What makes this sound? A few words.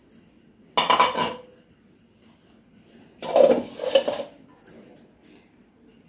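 steel bowl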